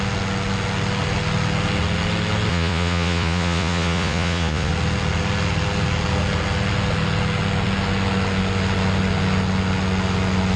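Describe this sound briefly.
Engine and propeller of a Cygnet light sport amphibian trike running at steady cruise power in flight, with constant wind rush over the microphone.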